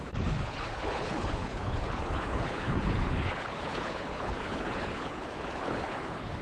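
Ocean surf washing against a rocky jetty, with wind rumbling on the microphone. Near the end it cuts suddenly to a steady low hum.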